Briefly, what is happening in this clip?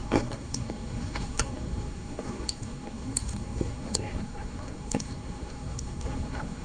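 Someone biting and chewing crunchy food.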